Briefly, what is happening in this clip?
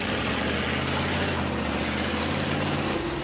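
Several school bus engines revving and running hard as the buses push and ram each other, the engine pitch rising and falling again and again. Sharp bangs of metal impacts come now and then.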